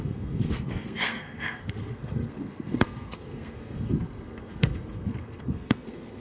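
A basketball bouncing on a hard court during play: a handful of sharp, single bounces at uneven gaps, over a steady outdoor background.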